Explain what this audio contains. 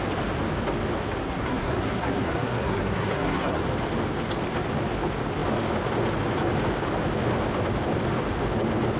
Rain on tin roof, dripping onto tin window sills
Pattering of rain on a metal roof, with water dripping onto the window sills. The windows are slightly open, so the noise isn't completely muted. Outside, rain falls onto concrete and asphalt
pattering, rain